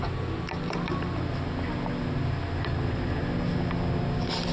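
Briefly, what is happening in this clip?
Scattered footsteps, knocks and clothing rustle as a person walks through a house, over a low steady hum.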